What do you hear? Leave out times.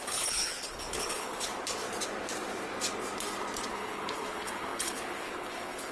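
An African grey parrot tapping and knocking against the camera and the surfaces around it.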